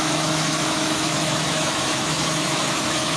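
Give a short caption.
Small single-cylinder diesel engine running a grass chopper, with a slow pulsing beat over the steady whirr of the spinning chopper.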